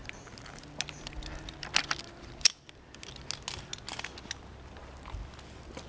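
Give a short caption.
Sharp clicks and crackles from tree-climbing gear and pine bark: metal carabiners and rope hardware clinking and bark scraping and cracking under a climber's hands and boots.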